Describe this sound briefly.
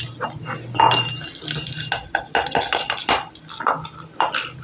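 Dried pomegranate seeds (anardana) being tipped from a plastic measuring cup into a glass jar: a run of irregular small clicks and rattles as the seeds hit the glass.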